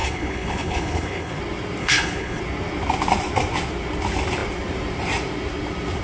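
Spoon scraping the seeds and stringy pulp out of a halved raw spaghetti squash: faint, soft scrapes, with a sharp click about one and a half seconds in and a few quicker clicks a second later.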